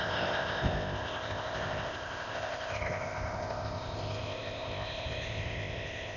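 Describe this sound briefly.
T-40AP tractor's air-cooled diesel engine running steadily under load as it pulls a rail drag across a ploughed field, working a little hard on the uphill stretch.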